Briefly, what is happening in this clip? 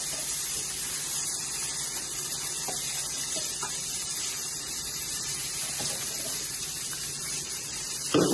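Steel ladle knocking and clinking against a steel vessel and pan as thick utthapam batter is scooped and poured, over a steady low hiss.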